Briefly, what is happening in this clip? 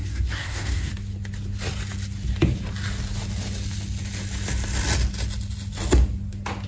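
Hand-work sounds: old lining being pulled and torn off a shoe insole, with rubbing and handling noise and a few knocks.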